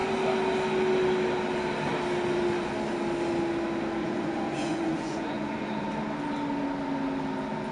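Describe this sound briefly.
Berlin S-Bahn BR 481/482 electric train heard from inside a passenger car while it slows through a station: steady running noise, with a motor whine that falls slowly in pitch as it brakes.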